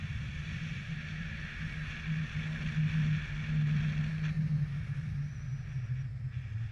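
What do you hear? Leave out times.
Zipline trolley's pulley wheels rolling along the steel cable, with wind rushing over the microphone.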